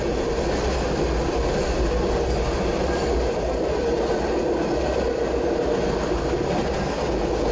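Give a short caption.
Norfolk Southern intermodal freight train, flatcars loaded with highway trailers, rolling steadily past a grade crossing: a continuous rumble of steel wheels on rail with clickety-clack from the rail joints.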